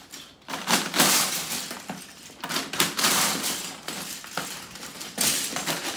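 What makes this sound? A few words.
LEGO bricks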